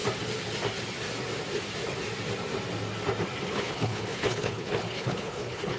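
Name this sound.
steam train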